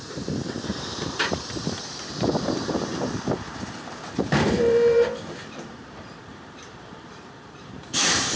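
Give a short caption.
Semi-trailer tandem axle slide moving under the trailer, with repeated metallic clanks and knocks.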